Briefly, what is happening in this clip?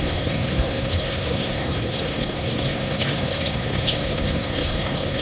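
Midea top-loading washing machine filling with water: a stream pours from the inlet into the tub with a steady splashing rush. A faint steady hum runs underneath.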